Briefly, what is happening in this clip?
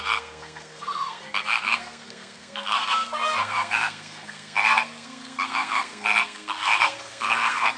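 Flock of flamingos calling: short honks repeating in quick runs, many birds overlapping.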